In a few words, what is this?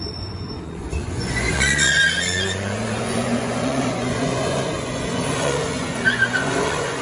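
pickup truck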